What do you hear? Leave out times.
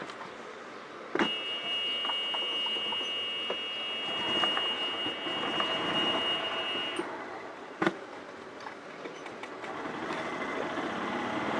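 Vehicle driving slowly.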